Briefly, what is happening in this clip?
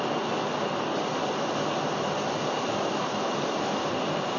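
Steady rushing background noise.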